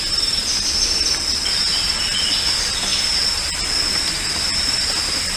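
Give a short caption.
Insects droning: one steady, high-pitched drone.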